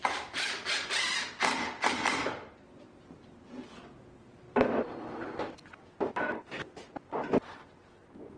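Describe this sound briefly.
Cordless drill run in a string of short bursts, drilling holes and driving screws, with quieter gaps between.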